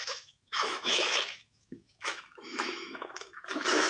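A small child biting and chewing on a braised pork knuckle, the mouth sounds coming in several short spells, the loudest near the end.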